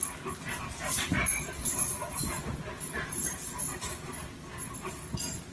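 German shepherd panting quietly.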